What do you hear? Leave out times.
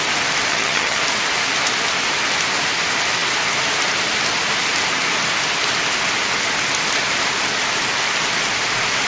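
Heavy rain pouring down steadily, with runoff streaming off the edge of a corrugated sheet roof.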